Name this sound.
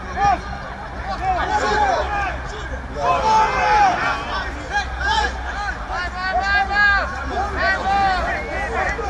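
shouting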